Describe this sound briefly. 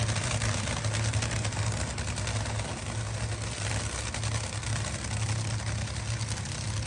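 Drag racing cars' engines running loud and steady at the starting line amid burnout smoke.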